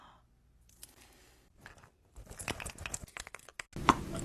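Close-miked crinkling and crackling clicks starting about halfway in. Near the end, after a sudden jump in loudness, a steady low hum with sharp wet mouth clicks.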